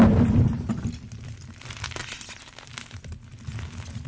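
Hands crushing crumbled blocks of gym chalk. About a quarter second in comes a loud, dull crunch as the hands press down into the chalk, followed by lighter crackling and crunching of small chunks and powder.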